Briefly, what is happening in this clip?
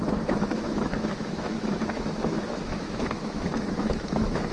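Mountain bike riding a rough trail.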